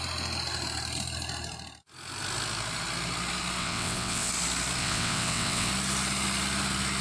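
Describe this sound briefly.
Fiat farm tractor's diesel engine running steadily while hauling a trolley heaped with sugarcane.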